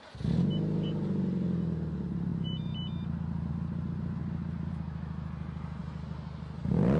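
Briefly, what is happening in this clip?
Subaru WRX STI's turbocharged EJ flat-four, fitted with equal-length headers, an Invidia catted downpipe and a Greddy Ti-C exhaust.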